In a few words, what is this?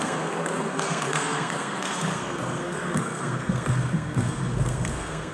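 table tennis ball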